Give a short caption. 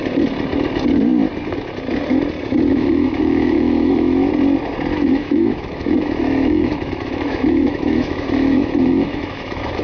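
Dirt bike engine revving in short bursts.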